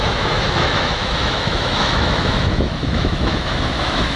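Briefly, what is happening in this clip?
Tornado-force wind buffeting the microphone: a loud, steady rush of wind noise.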